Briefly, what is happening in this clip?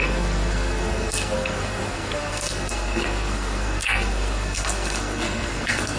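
Close-up mouth sounds of a person eating catfish pepper soup: chewing and sucking the flesh off a bony piece of catfish, with scattered wet smacks and clicks.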